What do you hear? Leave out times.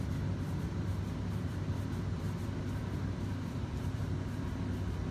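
Shoe-repair finishing machine running with a steady hum, its spinning brush wheels buffing the cream polish on a leather boot.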